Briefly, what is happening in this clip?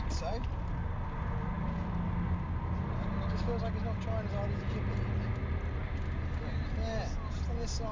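Cabin noise of a BMW 530d at speed: its three-litre straight-six turbodiesel running steadily, with heavy road and wind noise, and people's voices and laughter on and off over it.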